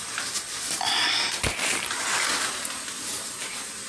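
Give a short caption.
Yaki-texture lace front wig being pulled on over a wig cap and adjusted by hand: rustling of the hair and lace, with scattered sharp clicks and brushing noises.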